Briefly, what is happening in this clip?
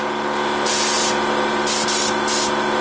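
Air spray gun (gravity-feed) spraying paint in repeated trigger passes: a loud hiss that starts and stops again and again.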